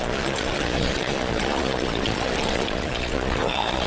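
Steady rushing of water in a dam's tailwater, with a few faint clicks and rustles.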